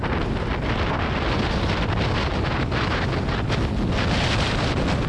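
Wind buffeting the microphone with the steady scraping hiss of a snowboard sliding fast over packed snow, loud and rough throughout; the level jumps up sharply right at the start.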